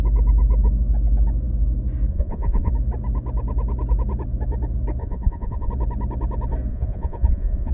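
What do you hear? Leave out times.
Barn owls in a nest box making twittering, chittering calls while the female feeds her nestlings.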